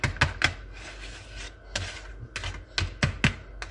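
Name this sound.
whisk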